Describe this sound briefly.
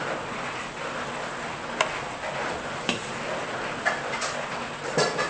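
A metal spoon clicking and clinking now and then against a pan and bowl as cooked vegetables are served out, a few sharp taps spread through, over a steady hiss.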